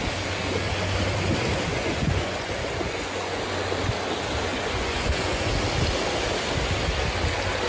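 Shallow sea waves washing in over wet sand at the water's edge, a steady rushing hiss.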